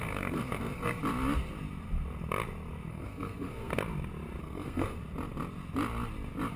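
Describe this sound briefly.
Dirt bike engine revving up and down while riding, heard from a helmet-mounted camera, with frequent knocks and clatter from the bike over rough ground.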